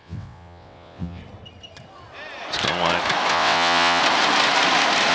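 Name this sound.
crowd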